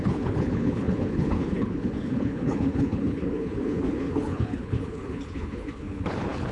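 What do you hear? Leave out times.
Passenger train coaches rolling past on the adjacent track, their steel wheels clattering over the rail joints in a steady run of clicks.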